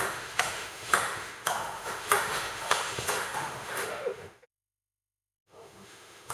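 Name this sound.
table tennis ball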